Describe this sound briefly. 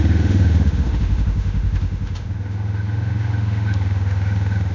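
Polaris RZR side-by-side's engine running as it pulls out of a tunnel onto a dirt trail.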